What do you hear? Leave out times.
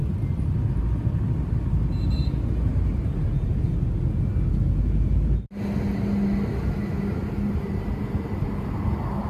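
Street traffic: trucks and other vehicles running past with a steady low engine rumble.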